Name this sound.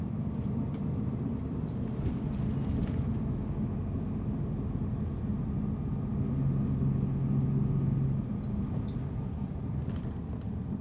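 bus engine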